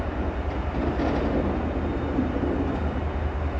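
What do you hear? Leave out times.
Class 68 diesel-electric locomotive's Caterpillar V16 engine running as it approaches hauling coaches.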